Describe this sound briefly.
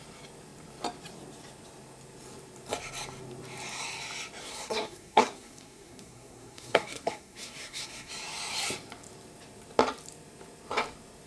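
Chef's knife cutting raw chicken breast on a wooden chopping board: irregular sharp knocks of the blade on the board, some in quick runs.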